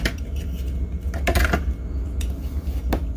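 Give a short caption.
Scattered faint clicks and crinkles of a Hot Wheels blister pack's clear plastic shell and the die-cast Twin Mill car being handled.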